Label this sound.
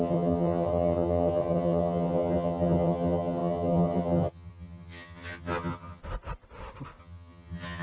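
hum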